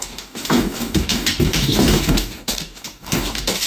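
A Great Pyrenees tearing at and shoving a cardboard vacuum-cleaner box across a wooden floor: repeated scrapes, knocks and rips of cardboard, mixed with noises from the dog itself.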